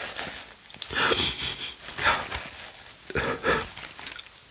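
A man crying into a tissue: three short sobbing bursts with sniffles, about a second apart.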